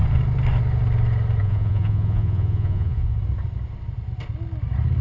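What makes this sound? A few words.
motorcycle engine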